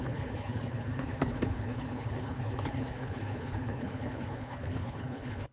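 Steady low hum and hiss of a pot of chicken rice porridge simmering on a gas stove, with a ladle clicking against the pot about a second in. The sound cuts out for a moment near the end.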